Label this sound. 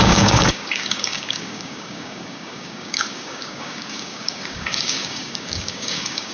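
liquid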